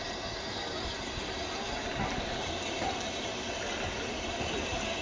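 Metropolitan Railway E class No. 1, an 0-4-4 steam tank locomotive, rolling slowly toward the listener with a steady hiss and rumble. There is a single clank about two seconds in.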